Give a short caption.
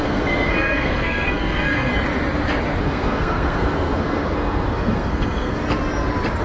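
Layered city construction ambience: a constant low rumble of distant traffic and heavy machinery.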